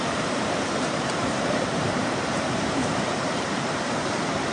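Whitewater rapids rushing steadily: an even, unbroken wash of water noise.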